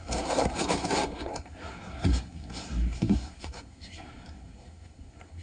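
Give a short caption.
Hands handling a cardboard perfume box and a rubber-coated perfume bottle on a shelf: scattered knocks and taps as they are picked up and set down.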